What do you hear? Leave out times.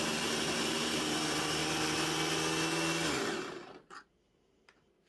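Electric mini food chopper's motor running steadily.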